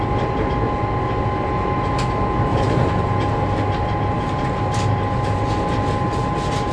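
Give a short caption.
Diesel locomotive heard from inside its cab while under way: a steady engine drone with two constant high whines, and scattered clicks of the wheels over the track.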